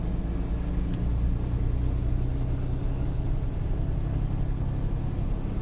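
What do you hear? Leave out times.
Heavy truck's diesel engine running steadily under load as the fully loaded tractor-trailer drives, heard from inside the cab as a low, even hum.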